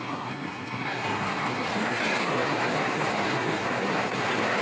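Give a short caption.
Steady, noisy machinery sound of a Bessemer converter plant, with no pitched tone.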